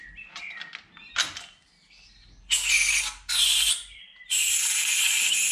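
Compressed-air blow gun blowing out bolt holes: three hissing blasts, two short ones then one longer one of about a second and a half, after a few light clicks and knocks.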